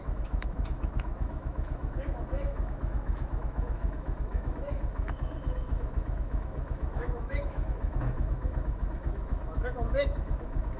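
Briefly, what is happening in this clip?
Bajaj Pulsar 220F's single-cylinder engine idling steadily.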